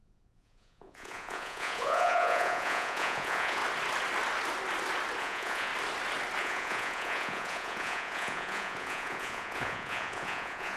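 Brief silence, then audience applause breaks out about half a second in and continues steadily, with a short cheer about one and a half seconds in.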